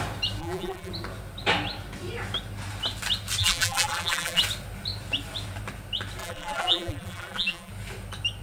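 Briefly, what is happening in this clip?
Grey junglefowl chicks peeping.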